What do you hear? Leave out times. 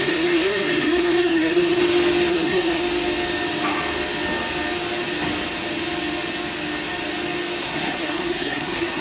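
CNC router running while cutting wood: a steady spindle whine over the rushing noise of its dust extraction.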